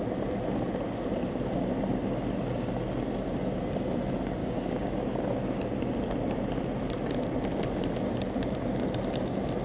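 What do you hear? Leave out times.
HO-scale model trolley running along its track, heard from the camera riding on it: a steady whir and rumble of the motor and wheels.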